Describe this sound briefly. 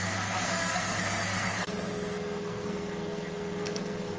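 Suzuki Jimny off-roader's engine running as it is winched slowly up a rocky trail.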